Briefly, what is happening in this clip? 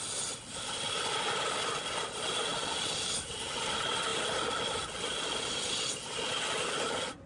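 Turning tool cutting into wood spinning on a large wood lathe: a continuous rasping scrape, broken by several brief gaps.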